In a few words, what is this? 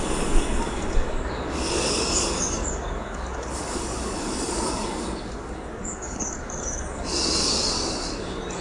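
insect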